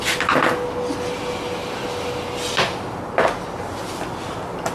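Painted wooden side-slat panels of a Radio Flyer wagon being handled and flipped over on cardboard: a short clatter of wooden knocks about half a second in, then two single knocks around three seconds in.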